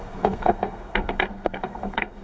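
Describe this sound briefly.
A 49er skiff's hull rushing through water at speed, with water splashing and slapping against it and many small clicks and knocks. A few louder thumps stand out, as the hull hits waves.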